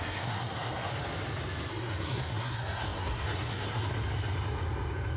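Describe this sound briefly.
Airbus A320-family airliner's twin jet engines at takeoff power during the takeoff roll: a loud, steady roar with a deep rumble underneath and a hiss on top.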